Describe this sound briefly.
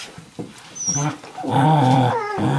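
A Eurohound puppy and a Nova Scotia Duck Tolling Retriever growling at each other in rough play-wrestling, in bouts that sound fierce but are play, with short snaps and scuffles between them.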